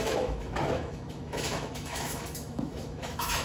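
Soft clatter of kitchenware being moved about in an under-counter kitchen cabinet, with one sharp click about two and a half seconds in.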